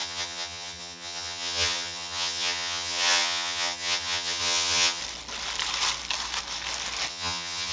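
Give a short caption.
Clear plastic disposable gloves crinkling and rustling, with the dry crackle of laver, as hands lay fillings on rice and roll a gimbap by hand.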